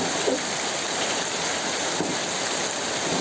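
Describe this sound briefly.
Heavy rain pouring down steadily, a dense even hiss of rain on ground and leaves.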